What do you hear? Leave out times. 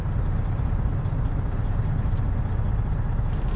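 Semi truck's diesel engine heard from inside the cab, a steady low drone as the truck slowly brakes to a stop.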